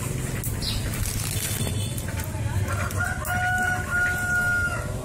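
A rooster crowing faintly: one drawn-out call starting about two and a half seconds in, over a low steady hum.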